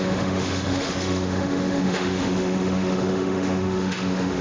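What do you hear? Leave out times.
Riding lawn mower with a rear grass-collecting bagger running steadily while it mows, its engine holding an even pitch, with a few brief ticks over the hum.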